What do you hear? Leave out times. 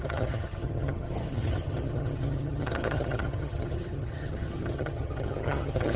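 JR 415 series electric train pulling out of a station and picking up speed, heard from inside the carriage.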